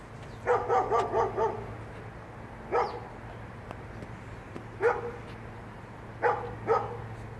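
Bengal cat making short chirping calls: a quick run of about five about half a second in, then single chirps spaced a couple of seconds apart, the last two close together.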